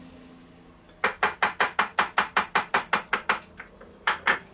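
A small ratcheting mechanism being worked by hand: a fast, even run of sharp clicks, about seven a second, then a short pause and two more clicks near the end.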